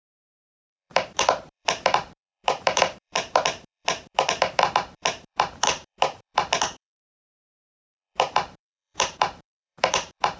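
A run of quick, uneven light taps or clicks, like typing. They come in a long burst, stop for about two seconds, then start again near the end.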